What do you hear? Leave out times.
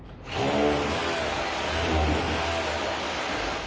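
226 rotary hammer drill hammering its bit into a brick wall, cutting out the recess for a metal electrical box.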